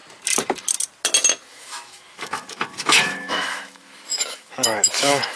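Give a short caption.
Steel sockets, extensions and a wrench clinking and clattering against each other and the paving stones, several sharp metallic clinks with brief ringing.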